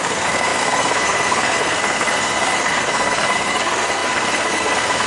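Helicopter engine and rotor noise picked up aboard the camera aircraft: a steady, loud rushing noise with a constant high whine running through it.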